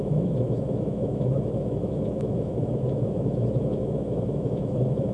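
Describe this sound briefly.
Engine idling, heard from inside the cab of a vehicle stopped in traffic: a steady low rumble.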